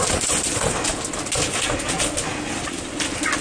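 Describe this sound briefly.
Two dogs, a Doberman and a long-haired black-and-tan dog, play-fighting on concrete.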